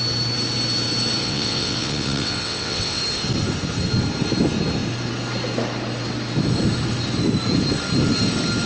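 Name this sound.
model boat motor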